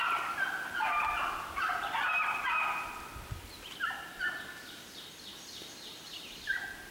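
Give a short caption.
A pack of hounds baying on a hare's track.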